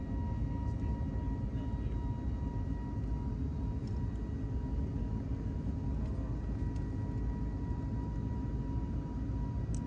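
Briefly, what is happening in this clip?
Cabin noise of a jet airliner climbing after takeoff, heard from inside the cabin: a steady, deep rush of engine and air noise with a steady high whine over it.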